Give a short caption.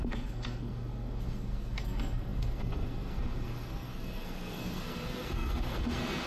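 Stick vacuum cleaner running.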